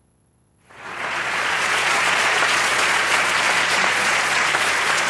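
Audience applause. It starts suddenly about half a second in, out of near silence, and keeps up steadily.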